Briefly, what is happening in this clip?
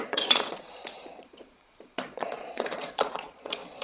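Hard plastic parts of a Shinkalion Z Dark Shinkalion transforming toy robot being handled and fitted together, making irregular small clicks and clacks as the last pieces are snapped on.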